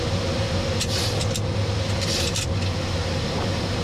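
Boeing 737 cockpit noise during climb-out: a steady rumble and rush of engines and airflow, with a steady tone that sets in right at the start. Two short hisses come about a second and two seconds in.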